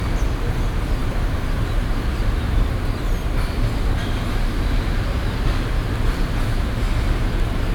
錦安公園, Lishui St., Da’an Dist., Taipei City - in the Park
in the Park, Bird calls, traffic sound, Distance came the sound of construction